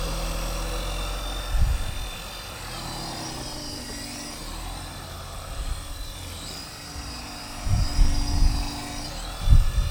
Sound effects > Objects / House appliances
AERORadio-Blue Snowball Microhpnoe, CU Helicopter, RC, Start, Flying, Some Wind Noises, Shut Off Nicholas Judy TDC
An RC helicopter start, flying around with some muffled wind noises and shut off.
around, Blue-brand, Blue-Snowball, fly, helicopter, muffled, rc, shut-off, start, whoosh, wind